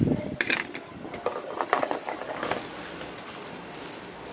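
Small plastic accessory bags crinkling and rustling as they are handled, with light clicks of plastic mounts. It comes as a string of short crackles that thin out after about three seconds, with a few more near the end.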